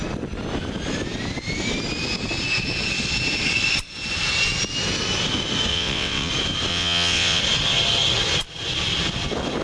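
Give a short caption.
Twin tail-mounted turbofans of a Bombardier CRJ regional jet spooling up for takeoff.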